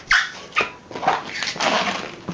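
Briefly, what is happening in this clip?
Inflated black latex twisting balloon being handled, giving short squeaks and rubbing sounds.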